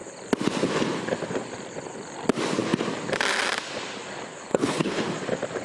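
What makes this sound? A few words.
firework cake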